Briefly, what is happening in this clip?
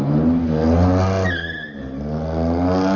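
Volkswagen Polo GT engine and exhaust under hard acceleration.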